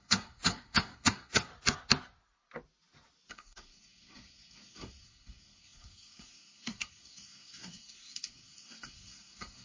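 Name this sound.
rooster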